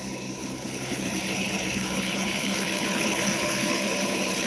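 1984 Evinrude 4E 4 hp two-stroke outboard idling steadily in a test barrel, its propeller churning the water.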